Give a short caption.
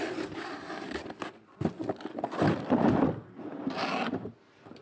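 A cardboard shipping case being opened and sealed hobby boxes of trading cards slid out and set down. Cardboard scrapes and rustles.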